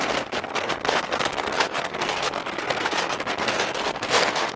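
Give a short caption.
Passenger train running on the rails, heard from inside the carriage: a steady, dense crackling rattle of many rapid clicks.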